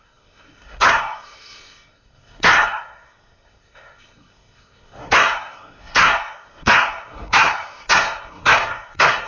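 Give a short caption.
Sharp smacking blows, like slaps, ringing briefly in a small room: three spaced ones.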